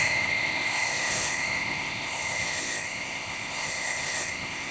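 Dremel rotary tool running with a steady high whine, its pitch dipping briefly every second or so as the spinning bit is pressed against the end of a coax cable, cleaning the jacket and braid area so solder will stick better.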